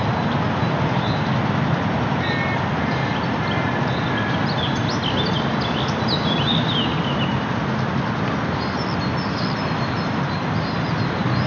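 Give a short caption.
Outdoor ambience of small birds chirping.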